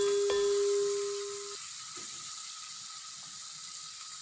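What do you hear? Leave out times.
Dried fish frying in hot coconut oil in an aluminium pan, a steady sizzle.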